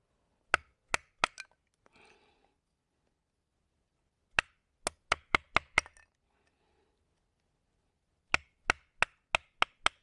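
Batoning: a wooden baton striking the spine of the FoxEdge Atrax knife, with its 3 mm thick 9Cr13 steel blade, driving it through small sticks to split kindling. The strikes come as sharp wooden knocks in three runs of four to six, a few per second.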